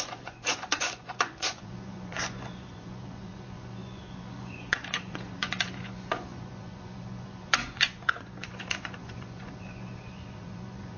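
Hand socket ratchet clicking in quick runs as bolts are run down on a small engine's housing, then a few scattered single clicks as the tool is worked and handled.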